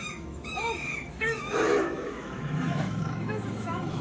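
Recorded animal calls and growls played from an exhibit's speakers: short pitched cries early, a rough burst about halfway, and a low growl in the last second and a half.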